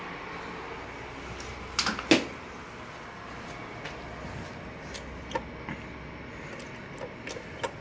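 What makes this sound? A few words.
elevator door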